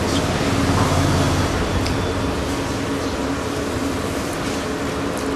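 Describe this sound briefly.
Steady background hum of a cafe room: a low rumble with a constant drone.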